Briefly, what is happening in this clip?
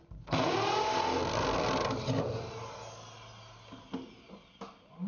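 Hammer drill boring into a concrete floor with a masonry bit.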